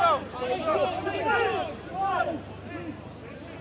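Several men's voices talking and calling over one another, with a low steady hum underneath.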